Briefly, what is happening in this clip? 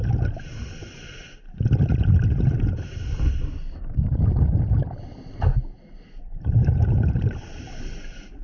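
Scuba diver breathing through a regulator underwater.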